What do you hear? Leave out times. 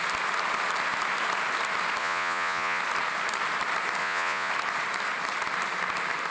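Large audience applauding.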